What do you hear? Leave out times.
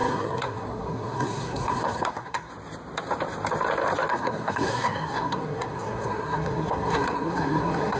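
Irregular sharp metallic clicks and clinks from hand work on the alternator's mounting nuts and bolts.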